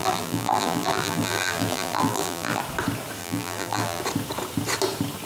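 A spoon clicking and scraping against a small plastic tub in irregular strokes, a few a second, as tamarind pulp is mashed and stirred into a little water to dissolve it.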